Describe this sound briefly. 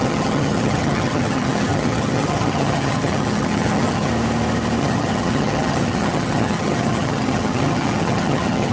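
Light airplane's engine and propeller running steadily in flight, a constant hum at one unchanging pitch.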